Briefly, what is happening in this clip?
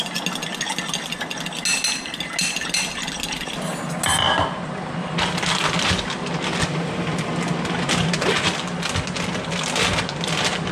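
A fork whisking eggs in a ceramic bowl.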